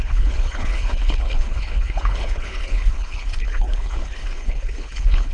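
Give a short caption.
Double-bladed kayak paddle dipping and pulling through calm river water, with water dripping and trickling off the blades and small knocks, over a steady low rumble.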